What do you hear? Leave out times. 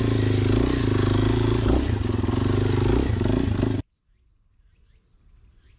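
Kawasaki KLX230SM single-cylinder engine running on the move through a Delta Barrel 4-S aftermarket exhaust.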